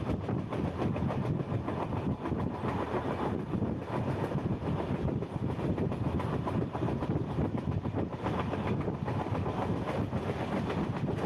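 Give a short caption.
Passenger train running along the track, heard from aboard.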